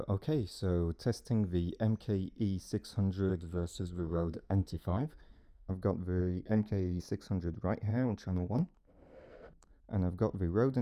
Soundscapes > Other
Subject : Trying out my new microphone, the MKE600, along side a Rode NT5 so I can compare the pick-up pattern and such. Date YMD : 2025 June 27 and 28 Location : Albi 81000 Tarn Occitanie France. Hardware : Tascam FR-AV2 Sennheiser MKE-600 with stock windcover Left channel, Rode NT5 with WS8 windcover right channel. Weather : Processing : Trimmed and sliced. Added a 1000hz sinewave at cuts.
nature, field-recording, Tascam, Rode, hardware-testing, expedition, car, hypercardioid, noise